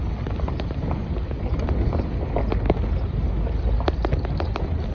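Car rolling slowly along a gravel road: a steady low rumble with many irregular sharp clicks and crunches of stones under the tyres.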